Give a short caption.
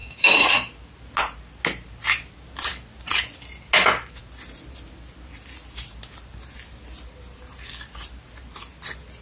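Sticky crackling and small pops of green glitter slime as it is squeezed from its container and stretched into the bowl, with sharp clicks and snaps from handling the plastic containers.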